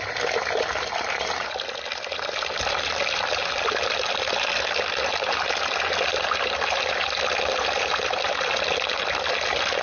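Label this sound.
water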